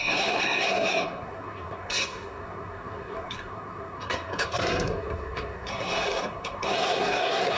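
A steel file's end ground against a spinning grinding wheel in three short bursts, to cut the file to its exact length. A sharp knock comes about four and a half seconds in.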